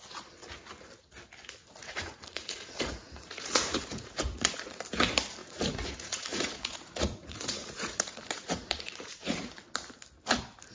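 Hands squeezing, stretching and pressing a large lump of glossy slime mixed with clay, giving dense, irregular sticky crackling and clicking.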